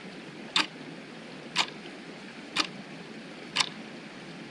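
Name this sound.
ticking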